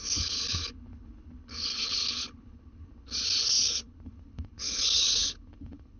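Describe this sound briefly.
Barn owl nestlings hissing over and over: the breathy 'snoring' food-begging call of barn owl chicks.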